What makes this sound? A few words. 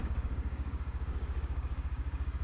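motorcycle engine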